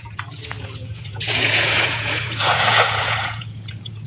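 A wet fishing net being handled on a raft over water, with two spells of splashing rustle about halfway through, over a steady low hum.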